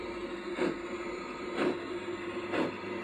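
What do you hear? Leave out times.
Large-scale model steam locomotive running along garden track.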